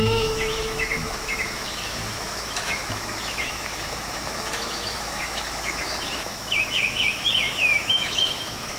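Northern mockingbird singing scattered chirps, then a quick run of about six repeated notes past the middle, over a steady high-pitched drone of insects.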